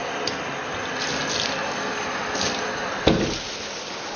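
Bathtub tap running steadily, water rushing into the tub for rinsing a shampooed dog, with one sharp knock about three seconds in.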